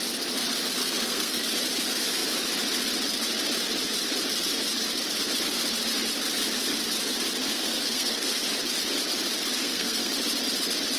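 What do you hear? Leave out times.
A race car engine running steadily at idle, loud and unchanging throughout.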